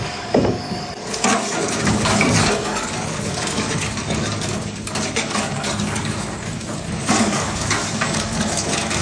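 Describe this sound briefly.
Twin-shaft scrap metal shredder running.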